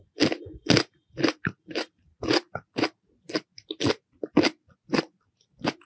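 Close-miked chewing of a crunchy, crisp snack: a bite, then a steady rhythm of sharp crunches, about two a second.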